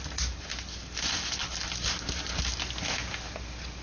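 Plastic tarp crinkling and rustling as its edge is folded over and pressed down with duct tape, with a couple of sharper crackles in the first second and a half.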